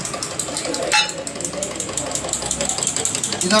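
A metal spoon stirring milky tea in a glass tumbler, clinking rapidly and steadily against the glass, with one sharper clink about a second in.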